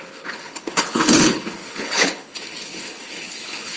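A few short, faint scraping and rustling sounds of a wet ash-and-water paste being worked around a bread oven's door to seal it, the loudest about a second in and another about two seconds in.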